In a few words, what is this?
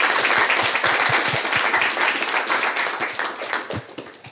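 applause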